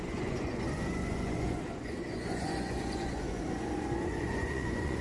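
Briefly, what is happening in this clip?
Go-kart engine running hard, its pitch rising again and again as the kart accelerates along the track.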